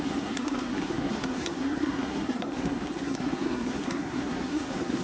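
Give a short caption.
Battered fritters deep-frying in a large wok of oil: a loud, dense, steady sizzle and bubbling, with a few light clicks of wire skimmers against the pan.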